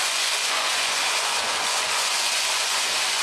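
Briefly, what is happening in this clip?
Hydrodemolition robot's ultra-high-pressure water jet blasting into a reinforced-concrete wall: a loud, steady hiss that does not let up.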